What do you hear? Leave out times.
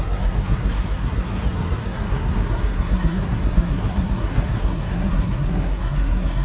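Steady low rumble of road traffic and motor vehicles, with a faint steady high-pitched whine above it.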